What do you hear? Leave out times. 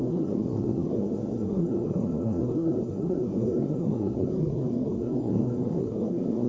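Steady road and wind noise of a car driving along a winding road, heard from inside the car, with a faint steady hum underneath.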